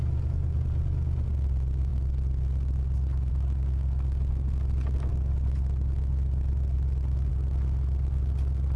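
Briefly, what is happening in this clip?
Car driving along a gravel road, heard from inside the cabin.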